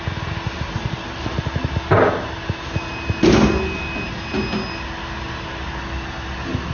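Two sharp metal clacks about a second and a half apart from a small clamshell heat press being worked, over a faint steady hum.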